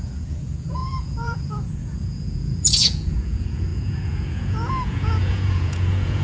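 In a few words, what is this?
monkey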